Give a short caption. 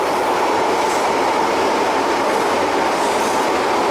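Interior of an MTR Tseung Kwan O line subway car running through a tunnel: a steady, loud rumble of wheels on rail.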